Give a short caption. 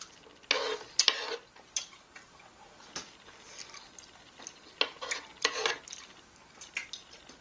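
Tangerine segments being chewed: wet, juicy mouth clicks and squelches at irregular intervals, with a couple of longer wet bursts.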